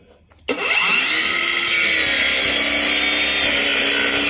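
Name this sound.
circular saw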